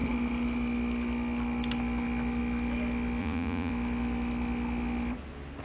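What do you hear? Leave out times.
Home espresso machine's pump running steadily through a shot, a buzzing hum while espresso pours from the portafilter.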